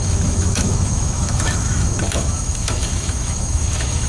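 About three sharp clicks as wire connectors are handled and unplugged from a pellet stove's control board, over a steady high-pitched insect trill and a low background hum.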